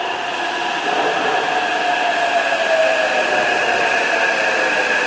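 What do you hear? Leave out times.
Taipei Metro C381 train arriving at an underground platform and slowing to a stop.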